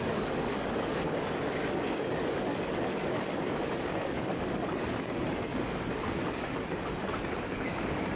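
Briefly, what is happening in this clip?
Canadian National #3254, a 2-8-2 Mikado steam locomotive, blows its chime whistle in two blasts.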